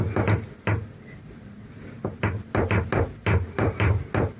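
A series of sharp knocks: a few spaced ones in the first second, then a quick, even run of about four or five a second through the second half.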